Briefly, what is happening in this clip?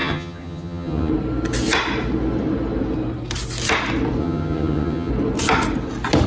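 Chef's knife cutting through red apples and hitting a plastic cutting board.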